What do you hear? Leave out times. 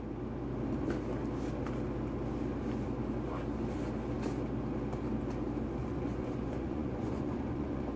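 A cardboard shipping box being handled and opened by hand: scattered light clicks and rustles.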